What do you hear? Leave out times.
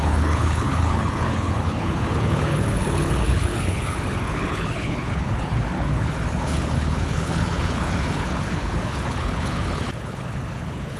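Street traffic.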